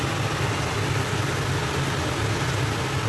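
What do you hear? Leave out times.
Steady low mechanical hum with a fan-like rush of air noise.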